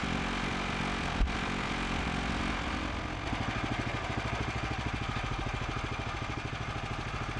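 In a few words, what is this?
sawmill engine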